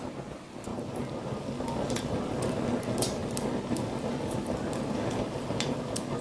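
Tabletop smokeless charcoal grill with its built-in fan blowing air up through charcoal that is catching in the perforated basket. It makes a steady rushing noise that grows louder about half a second in, with scattered sharp crackles and ticks from the burning coals.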